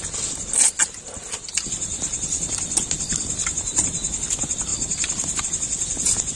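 Crickets chirping steadily in a high, even trill, with a few sharp clicks about half a second in.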